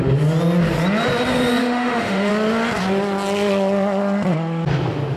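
Rally car engine at high revs, its note holding steady and then stepping down at each of several gear changes.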